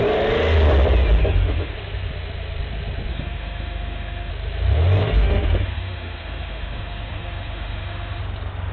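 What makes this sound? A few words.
car exhaust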